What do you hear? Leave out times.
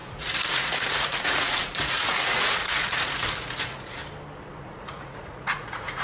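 A large sheet of paper rustling and crackling loudly as it is lifted and turned over.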